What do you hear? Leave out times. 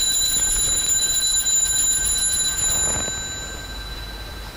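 Altar bells rung at the elevation of the host during the consecration.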